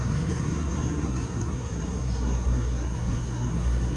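A steady low rumble fills the sound, with a constant high-pitched insect trill, as of crickets, running above it.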